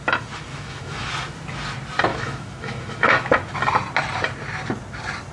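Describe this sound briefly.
Spatula knocking and scraping against a non-stick tawa and a ceramic plate as shallow-fried potato tikkis are lifted off the pan and set down. There are a handful of separate clinks.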